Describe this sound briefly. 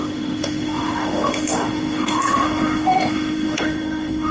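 Microphone room tone with a steady low hum, starting from dead silence a moment in.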